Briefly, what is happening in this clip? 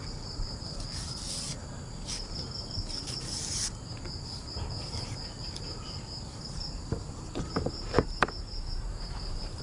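Crickets chirping in a steady high pulsing trill.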